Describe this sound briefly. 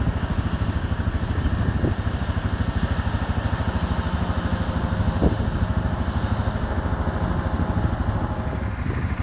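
Claas forage harvester and the tractor beside it running steadily while chopping standing maize for silage.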